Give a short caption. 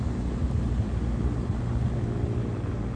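1/10-scale RC crawler trucks running, the whine of their electric motors and geared drivetrains rising and falling as they crawl over loose dirt.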